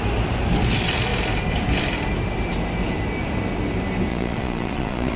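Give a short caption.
Hong Kong double-decker tram running, heard from inside the upper deck: a steady rumble and rattle of the car body and wheels on the rails.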